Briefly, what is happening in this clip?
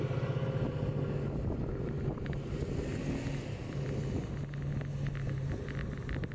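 Off-road SUV engine running under load while driving over sand dunes.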